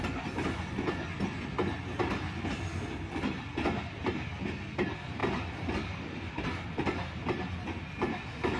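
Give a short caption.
Passenger coaches of a diesel-hauled intercity train rolling past, their wheels clattering rhythmically over rail joints above a steady low rumble.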